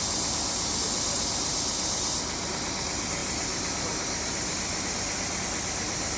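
A steady high-pitched hiss that drops a little in level about two and a half seconds in.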